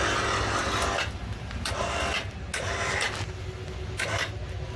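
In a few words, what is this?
electric winch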